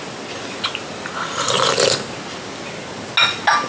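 A sip of hot tea slurped from a ceramic teacup about two seconds in, then the cup clinking down onto its saucer, two short clicks near the end.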